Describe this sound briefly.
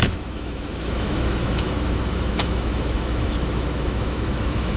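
FPV quadcopter's motors and propellers whining steadily from the onboard camera, the pitch sagging a little.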